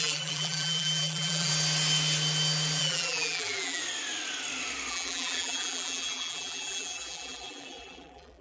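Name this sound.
angle grinder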